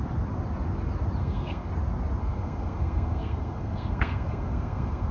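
A few short bird chirps, each falling in pitch, the clearest about three and a half seconds in, over a steady low background rumble.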